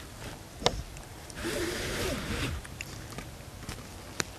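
A man's hushed whisper lasting about a second, starting near two seconds in, between two sharp clicks, one about a second in and one near the end.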